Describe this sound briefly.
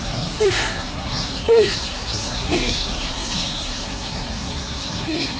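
Woodland ambience: small birds chirping repeatedly over a steady background hiss, with a few short lower notes.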